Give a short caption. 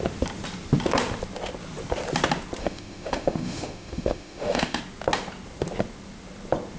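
Plates, glasses and cutlery clinking and clattering on a dinner table in a string of irregular light knocks and clicks as the meal is served.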